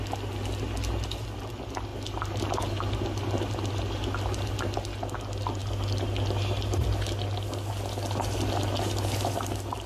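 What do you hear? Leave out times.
Pasta in yogurt sauce simmering in a pot on a gas stove: continuous bubbling with small scattered pops, over a steady low hum.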